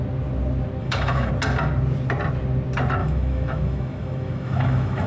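A few scattered light clicks and knocks over a low steady hum: wooden coat hangers knocking on a wardrobe rail as a toy doll is pulled out from among them.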